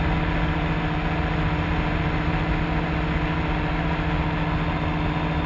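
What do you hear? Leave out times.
Engine of an open-cockpit ultralight aircraft running steadily in flight, at an even pitch, with wind noise rushing over the microphone.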